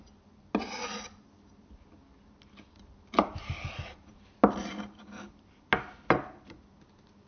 Sound effects > Human sounds and actions
cutting tomato
Slicing tomato in a kitchen
knife, tomato, slicing, cook, vegetables, cooking, cutting, kitchen, food, board, slice, vegetable